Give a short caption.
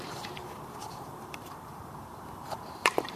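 Softball smacking into leather gloves during an infield fielding and throwing drill: sharp pops at irregular intervals, sometimes two close together, over a steady hiss.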